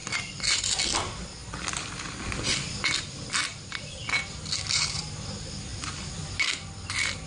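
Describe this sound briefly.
Metal spoon scraping and clinking against a stone mortar in short, irregular strokes as a crumbly mix is scooped into a plastic bag, with the bag crinkling.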